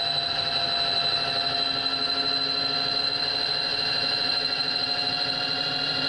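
Power feed on an RF-31 mill/drill running steadily, driving the X-axis table along: a continuous motor whine with a high, unchanging tone.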